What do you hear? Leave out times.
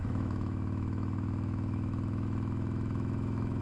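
Harley-Davidson Iron 1200 Sportster's air-cooled V-twin engine running at a steady pitch, heard through a microphone inside the rider's helmet with the visor down.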